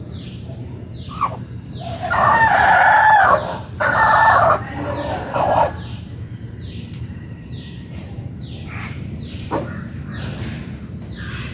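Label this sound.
rooster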